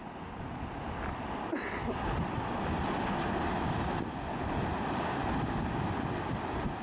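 Wind buffeting the microphone in uneven gusts over the hiss of surf breaking in the cove below, with one brief sharp knock about two seconds in.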